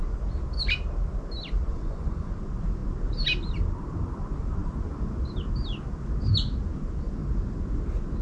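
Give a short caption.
Small birds chirping: short, quick calls that drop in pitch, repeated irregularly, over a steady low rumble.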